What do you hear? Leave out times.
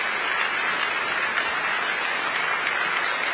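Concert hall audience applauding steadily.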